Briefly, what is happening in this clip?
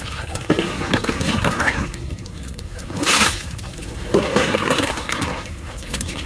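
Water splashing and trickling in and around a wooden boat whose hold is filled with fish and water as the catch is handled by hand.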